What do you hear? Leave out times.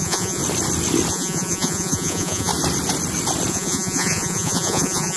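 Field crickets chirring in a continuous high-pitched trill, with a few faint clicks scattered through it.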